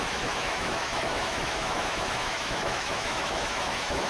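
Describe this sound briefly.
Firecrackers packed inside a burning Ravan effigy going off in a dense, continuous crackle, with flames and sparks bursting from the effigy.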